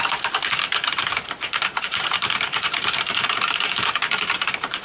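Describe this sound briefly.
Typing on a SCORPIUS M10TFL tenkeyless mechanical keyboard with red linear switches: a fast, dense patter of keystrokes, broken by a few short pauses.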